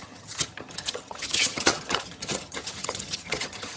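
Banknotes and paper cash envelopes rustling and crinkling as they are handled, in a quick run of crackles that is busiest around the middle.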